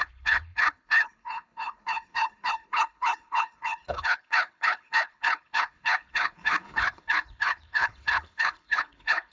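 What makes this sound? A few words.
turkey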